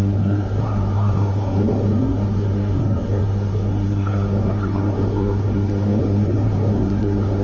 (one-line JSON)
{"title": "Srem, outskirts, near premises of closed foundry - power distribution", "date": "2013-04-07 15:28:00", "description": "sounds of power distribution station, dog barks echoing among walls of big, concrete foundry buildings", "latitude": "52.07", "longitude": "17.03", "altitude": "80", "timezone": "Europe/Warsaw"}